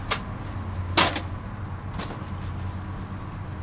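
A few sharp clicks and one louder, brief knock about a second in, over a low steady hum.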